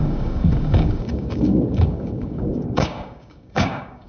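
Pneumatic coil roofing nailer firing two nails through metal drip edge into the roof decking, about two and a half and three and a half seconds in, each a sharp crack. Fainter taps and handling noise come before.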